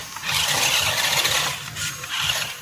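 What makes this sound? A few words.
RC car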